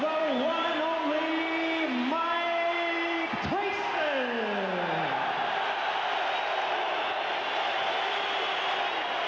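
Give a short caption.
Ring announcer's voice over the arena PA calling a fighter introduction in long, stretched, sliding syllables, over a cheering arena crowd.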